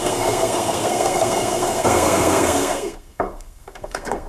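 Brother LX3817 sewing machine stitching steadily for about three seconds, then stopping. These are the first stitches with its quick-set bobbin, sewn without the bobbin thread drawn up first. A few short clicks follow as the machine is handled.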